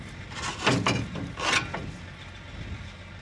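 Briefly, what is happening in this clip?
Short metallic clanks and clatters of a battery.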